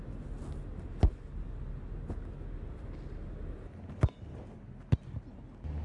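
A football being struck hard by a kicker's boot: two sharp, loud kicks about three seconds apart, with a fainter thud about a second after the second.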